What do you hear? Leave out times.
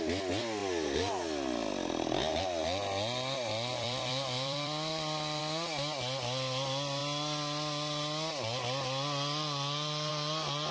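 Two-stroke chainsaw with a blunt chain cutting through a large sengon log.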